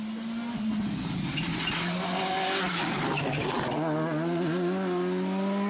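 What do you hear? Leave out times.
Rally car engines at full throttle. One car's engine pulls up through the revs, it cuts off abruptly.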